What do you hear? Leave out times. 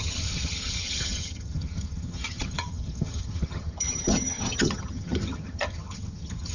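Metal cookware being handled beside a small wood fire: scattered clinks and knocks.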